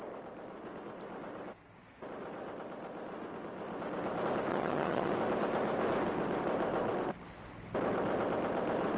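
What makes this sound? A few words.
machine gun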